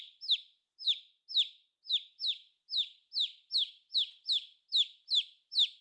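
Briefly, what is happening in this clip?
Baby chicks peeping.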